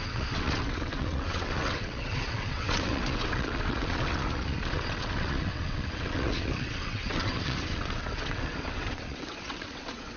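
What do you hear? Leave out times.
Wind buffeting a helmet-mounted GoPro Hero 9's microphone on a downhill mountain bike riding a dirt singletrack, with tyre noise and short rattles and clicks from the bike over bumps.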